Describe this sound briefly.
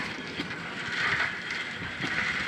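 1918 London concrete mixer running under its hit-and-miss Novo engine: the gearing and drum clatter steadily.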